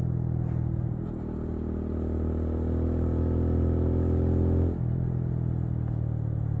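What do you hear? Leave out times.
TVS Apache RTR 200 4V's single-cylinder engine on the move, its pitch climbing under throttle and stepping down suddenly several times as it shifts or rolls off.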